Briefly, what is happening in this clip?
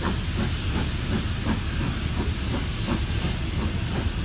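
Steam-hauled passenger train running along the line, heard from an open carriage window: a steady rushing hiss over the low rumble of the wheels on the rails.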